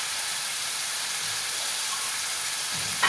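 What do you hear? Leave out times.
Onion, ginger, garlic and shrimp sautéing in oil in a frying pan: a steady sizzle.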